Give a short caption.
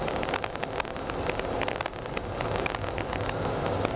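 Car driving slowly on a snow-covered road, heard from inside the cabin: steady engine and tyre noise under an unchanging high-pitched whine, with small ticks here and there.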